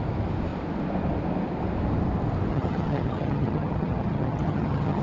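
Steady wind noise buffeting an action camera's microphone that has no wind cover, heaviest in the low end.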